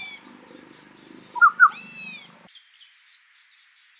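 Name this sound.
bird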